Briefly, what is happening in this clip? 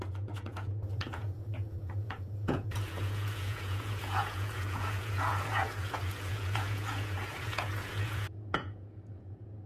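A spatula scraping and clacking against a frying pan as cooked beef bulgogi is emptied into a bowl.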